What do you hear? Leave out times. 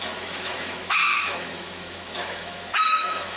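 Small dog barking.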